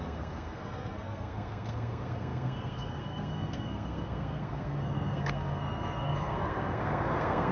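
Steady road traffic: passing cars' engines with tyre noise, and a low engine hum that rises and falls slowly.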